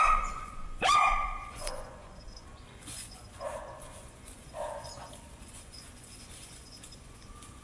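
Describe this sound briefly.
Small curly-coated dogs barking.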